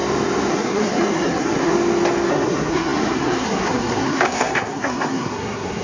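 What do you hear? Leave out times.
Diesel engine of a Mack front-loader garbage truck revved up to drive the hydraulics, its pitch rising and falling several times as the forks lift the Curotto carry can over the cab and tip it into the hopper.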